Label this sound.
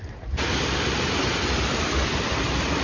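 weir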